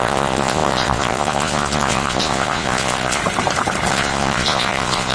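A pan of sliced saba bananas boiling hard, with steady bubbling and many small pops.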